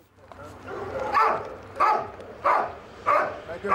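A dog barking repeatedly: about five short barks, evenly spaced a little over half a second apart, starting about a second in.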